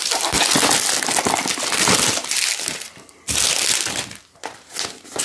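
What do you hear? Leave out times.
Plastic wrapping crinkling and tearing as a boxed eau de toilette is unwrapped by hand, in several bursts of crackling with short pauses.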